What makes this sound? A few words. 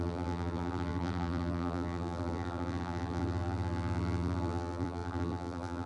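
motorcycle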